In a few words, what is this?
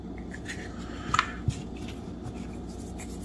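craft stick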